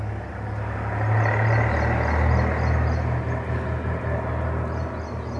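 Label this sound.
vehicle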